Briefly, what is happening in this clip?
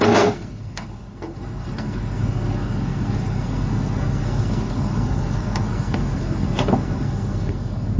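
Car engine running at low speed as the car is driven down the ramps off a car-hauler trailer.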